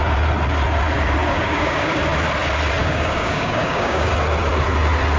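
Lockheed C-130 Hercules's four turboprop engines and propellers running at high power on the runway, a steady deep drone under a broad, even rushing noise.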